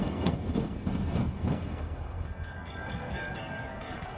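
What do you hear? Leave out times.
Pair of IHB EMD GP40-2 diesel locomotives passing close by, their turbocharged 16-cylinder engines running with a loud steady low rumble under a thin steady high tone.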